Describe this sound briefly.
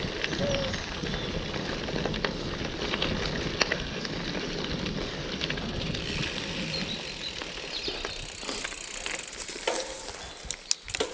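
Cube Nuroad Pro FE gravel bike rolling over a dirt forest track: tyre rumble and crunch, with the bike rattling and wind on the microphone.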